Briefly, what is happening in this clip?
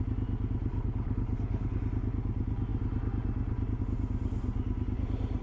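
Motorcycle engine idling with an even pulse while stopped in traffic.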